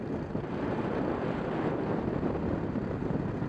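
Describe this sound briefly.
Racing kart engine running at speed, heard from the kart's onboard camera, with wind buffeting the microphone.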